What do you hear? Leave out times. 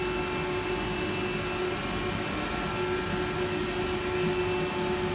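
uPVC profile extrusion line running: a steady machine drone with a constant hum, broken by a few brief high squeaks.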